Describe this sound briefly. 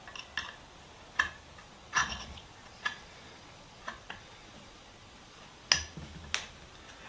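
Irregular light clicks and taps of a screwdriver working a small screw loose from the side of an old wooden spirit level, about ten in all.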